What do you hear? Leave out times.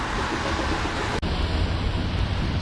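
Steady outdoor noise: wind buffeting the microphone with a low, gusting rumble, over the wash of road traffic.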